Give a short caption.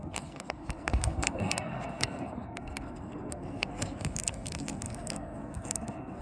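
Hard plastic graded-card slab being handled and turned in the fingers, with many irregular sharp clicks and taps of the case and the crinkle of a thin plastic bag around it.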